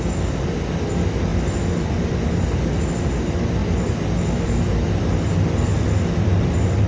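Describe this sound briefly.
Inside a New Flyer XN40 compressed-natural-gas transit bus: a steady engine hum and cabin rumble while the bus sits almost stopped.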